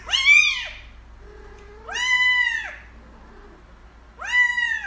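Kitten mewing, a string of high-pitched mews about one every two seconds, each rising and then falling in pitch.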